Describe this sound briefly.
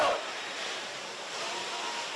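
A protest crowd chants in unison: three loud syllables.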